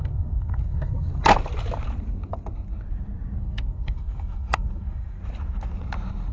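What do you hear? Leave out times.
Scattered sharp knocks and clicks from the homemade PVC-pipe ROV and the handheld camera being handled as the ROV is picked up and put into the water.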